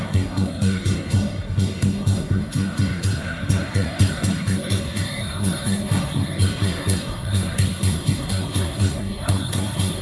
集應廟停車場, Wenshan District, Taipei City - SoundMap20121128-2
November 2012